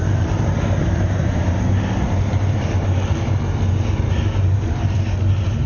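A steady low hum with wind noise rushing over the microphone.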